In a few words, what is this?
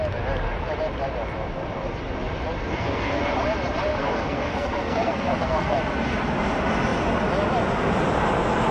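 voices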